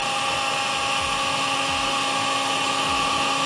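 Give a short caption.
A 1300-watt heat gun running on a slow heat setting: a steady whine with several constant tones over the hiss of blowing air. The gun is heating a rigid liquid-cooling tube held over its nozzle to soften it for bending.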